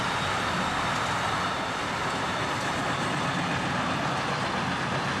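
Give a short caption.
A freight train of intermodal wagons passing.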